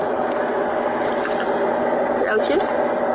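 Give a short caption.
Small items being handled while a leather purse is searched: a few sharp clicks and knocks, over a steady low hum.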